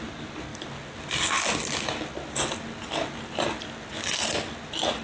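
A crisp bite into a piece of raw bitter melon, followed by several crunching chews.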